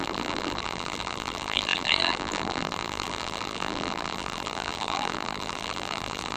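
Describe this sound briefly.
Truck engine running steadily, driving a truck-mounted crane as it lowers a boat hull onto the truck bed.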